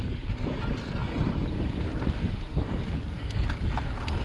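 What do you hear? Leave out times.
Wind buffeting the microphone of a handlebar-mounted camera on a mountain bike ridden down a dirt trail, over a steady low rumble of tyres on the ground with frequent small knocks and rattles from bumps.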